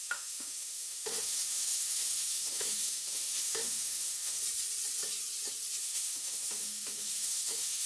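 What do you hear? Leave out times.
Chopped red onion and garlic frying in olive oil in a stainless steel pot, sizzling steadily while a silicone spatula stirs and scrapes it, with occasional knocks of the spatula against the pot.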